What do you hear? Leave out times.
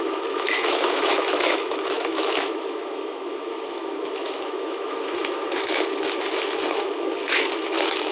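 Plastic bag crinkling and rustling as it is handled, with irregular small crackles and ticks.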